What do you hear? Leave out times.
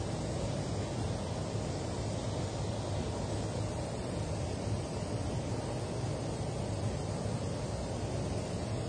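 Steady, even hiss of compressed air and spray from a gravity-feed spray gun laying clear coat and fading it out over a spot repair, mixed with the steady airflow of the paint spray booth.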